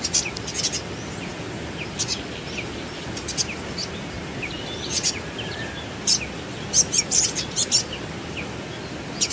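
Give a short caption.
Steady rush of a waterfall.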